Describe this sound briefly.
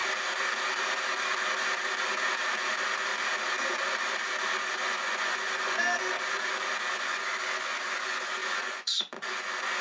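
P-SB7 spirit box sweeping radio stations in reverse sweep, played through stereo speakers: a steady rush of static with chopped fragments of broadcast voices.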